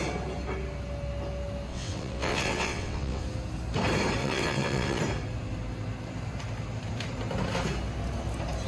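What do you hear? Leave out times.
Caterpillar 312D hydraulic excavator's diesel engine running steadily while the boom, arm and bucket are worked, with a wavering hydraulic whine and a few sharp clunks.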